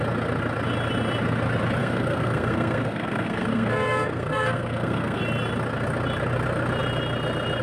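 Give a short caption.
Red Mahindra tractor's diesel engine running steadily under way, heard from the seat.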